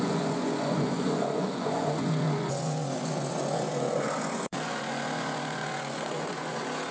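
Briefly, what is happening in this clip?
Cordless reciprocating saw (sawzall) cutting lengthwise through a fibreglass car bonnet, the motor and blade running steadily with a few momentary breaks.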